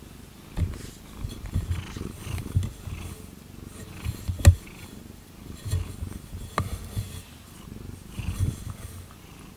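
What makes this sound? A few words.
cat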